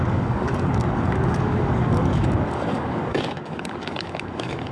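Steady low background rumble, then from about three seconds in a quick run of sharp, light clicks and clinks of small hard objects.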